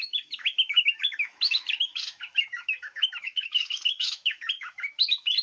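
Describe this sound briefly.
Stripe-throated bulbul singing.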